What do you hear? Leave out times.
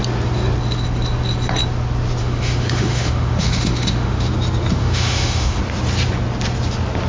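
Upside-down glazed ceramic flower pots being moved by hand and set down on a board, giving scattered light clinks, knocks and scrapes over a steady low hum.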